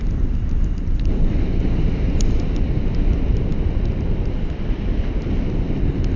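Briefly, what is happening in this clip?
Airflow of a tandem paraglider in flight rushing over the action camera's microphone: a steady low rumble of wind noise, with many small clicks all through it.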